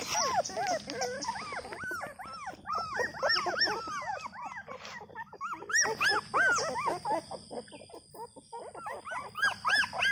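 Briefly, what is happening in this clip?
A litter of young puppies whimpering and squealing: many short, high-pitched cries overlapping in bursts.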